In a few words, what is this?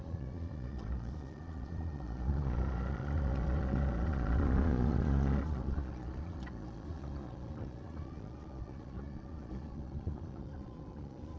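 outboard motor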